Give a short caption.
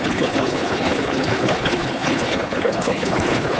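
TIG welding arc on a steel engine-mount bracket, running steadily with scattered crackling clicks as filler rod is fed in.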